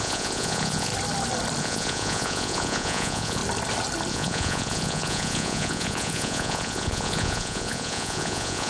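Chicken liver and heart masala bubbling steadily in a pan, with small crackles, as the cooking liquid boils down to a dry roast.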